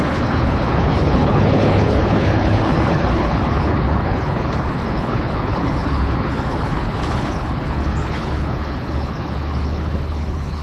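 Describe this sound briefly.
Engine noise from a nearby vehicle.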